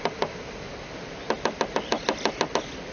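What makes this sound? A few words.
knife chopping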